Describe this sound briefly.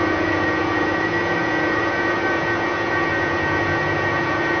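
Apple Xserve server and Xserve RAID cooling fans running steadily: an even rush of air with a high whine and a lower hum over it.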